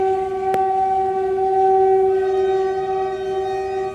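Locomotive whistle held in one long steady tone. A second tone joins about two seconds in, sounding with it as a chord.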